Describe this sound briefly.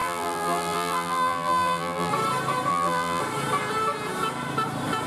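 Bus telolet horn, a multi-note "basuri" klakson, playing a quick tune of short notes that step up and down in pitch.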